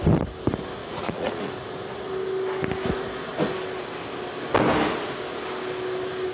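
A few light clicks and knocks from a car's interior being handled, then a louder thud about four and a half seconds in that dies away, as a car door is shut. A steady hum runs under it.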